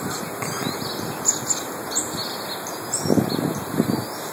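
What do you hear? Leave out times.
Small birds chirping, many short high chirps scattered throughout.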